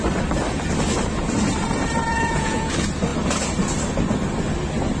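Passenger train running along the track, heard from on board: a steady, loud noise of wheels on rails.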